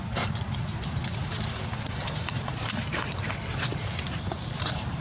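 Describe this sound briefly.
Outdoor background with a steady low rumble and scattered sharp clicks and rustles.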